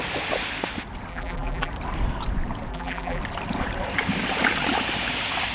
Kissamos, Crete, breathing sea
effect of breathing sea. small microphones placed among the stones